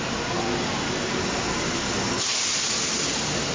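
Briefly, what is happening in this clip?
Train noise at a station platform: a steady low rumble.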